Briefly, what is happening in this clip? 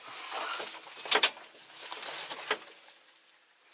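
Clicks, knocks and rustling inside a Kubota MZ775 tractor cab as hands move around the controls and clothing shifts, with the engine silent.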